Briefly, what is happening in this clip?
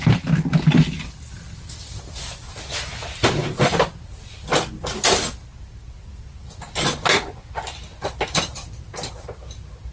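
Hand tools and plastic clattering as someone rummages through a plastic tool organizer: irregular clicks and knocks, with a few sharper clacks.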